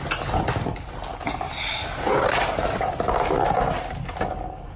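Paper rustling and soft handling knocks as a page of a picture book is turned and the book is moved about, louder about two and a half and three and a half seconds in.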